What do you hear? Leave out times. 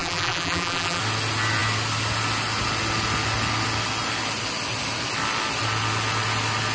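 Milling machine spindle running while an end mill cuts into the crown of a V12 engine piston held in a vise.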